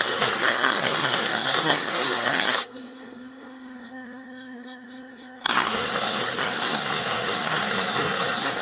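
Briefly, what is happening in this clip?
MIG welding arc sizzling steadily, run at a turned-down heat and wire-speed setting for passes along the plate edges that close up a wide gap.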